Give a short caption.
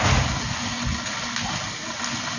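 Thin black plastic bag rustling and crinkling as it shifts about on a floor mat, over a steady hiss.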